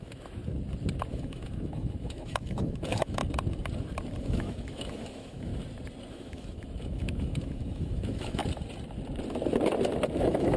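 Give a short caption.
Lapierre Froggy 518 mountain bike rolling fast down a dirt trail: a continuous rumble of tyres on dirt and gravel, with frequent rattles and knocks from the bike over the bumps.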